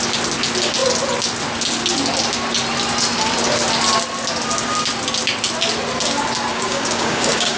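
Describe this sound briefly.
Rain falling and dripping on a pool and wet patio tiles: many sharp drop splats over a steady patter, with a steady low hum underneath.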